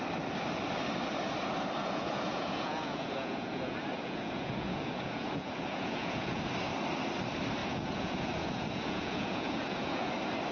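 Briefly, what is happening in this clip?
Ocean surf breaking steadily on a sandy beach, a continuous rushing noise with no let-up.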